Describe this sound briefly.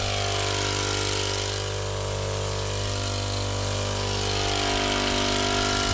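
Small engine of a motorized crop sprayer running steadily at one constant speed while insecticide is sprayed.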